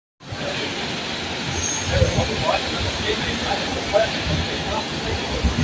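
Low rumble of an Alstom Metropolis series 300 subway train approaching through the tunnel, under a steady station noise with scattered voices of people waiting on the platform.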